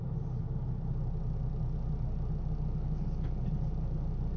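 MAN NG 313 articulated city bus's six-cylinder diesel engine running steadily, a deep drone that grows a little louder in the first second and then holds even.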